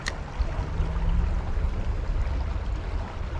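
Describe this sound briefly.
Small creek running steadily over rocks and debris.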